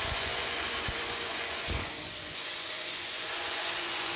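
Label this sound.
angle grinder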